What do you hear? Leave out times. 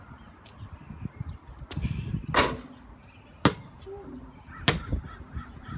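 A basketball bouncing on a paved driveway: seven sharp single bounces in all.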